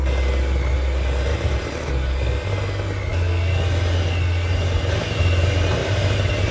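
Electric hand mixer running in a glass bowl, its beaters creaming butter and sugars; the motor's whine wavers slightly in pitch as the beaters work through the thick mixture.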